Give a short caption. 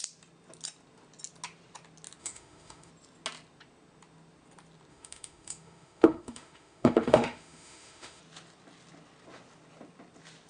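Metallic clicks and clatter of 18650 lithium-ion cells and a pair of pliers being handled, as the cells of the battery pack are worked apart.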